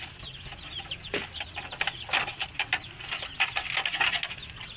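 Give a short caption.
Free-range native chickens clucking, with short high falling peeps, over scattered clicks and crinkles of thin rusty sheet metal handled as wire is threaded through its holes.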